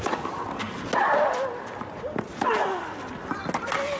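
Tennis rally on a clay court: sharp racket strikes on the ball and ball bounces, about every second, with a player's loud falling grunt on two of the hits.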